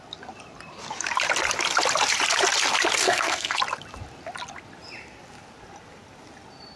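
Plastic gold pan of gravel being dipped and swished in river water, splashing and sloshing for about three seconds starting half a second in, then only faint water sounds.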